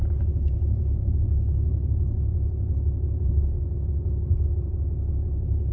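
Vehicle engine running, a steady low rumble with a steady hum, heard from inside the cab.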